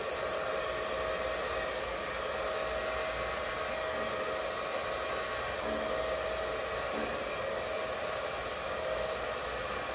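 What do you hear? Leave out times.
Handheld blow dryer running steadily, a whine over its airflow hiss, as it blows air across wet acrylic paint on a canvas.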